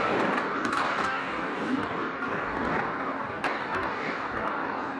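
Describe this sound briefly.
Ice hockey play right at the net: skate blades scraping and carving the ice, with several sharp clacks and thuds of sticks, puck and goalie pads during a shot on goal.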